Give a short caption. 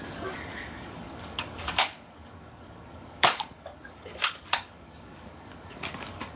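Toy foam-dart blaster being cocked and fired: a series of sharp plastic snaps and clacks.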